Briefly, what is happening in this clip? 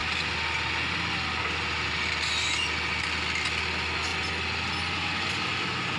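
Hitachi crawler excavator's diesel engine running steadily as the machine tracks up a pile of loose earth, with squeaking and clatter from its steel tracks.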